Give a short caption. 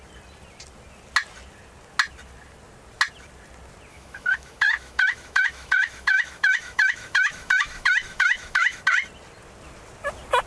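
Wild turkeys calling.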